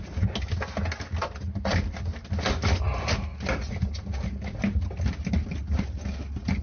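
Irregular clicks and knocks of hard plastic parts being handled and fitted together as the refrigerator's evaporator fan assembly is seated back in place, over a low steady hum.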